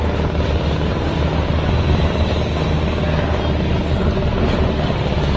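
Fast passenger ferry's engines running steadily as it comes alongside the pier, a continuous low drone.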